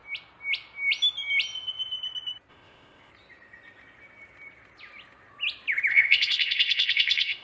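A small songbird singing: a few sharp rising notes and a held whistle, then a pause, two more rising notes and a fast, even trill of about a dozen notes a second that ends shortly before the close.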